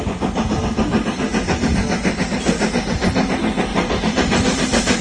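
Steam locomotive running under power, its exhaust chuffing in a fast, even rhythm over a steady mechanical hum; the sound cuts off abruptly at the end.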